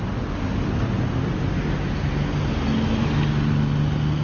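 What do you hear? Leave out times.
Busy city street traffic: vehicle engines passing one after another, revving up and down over a steady traffic din.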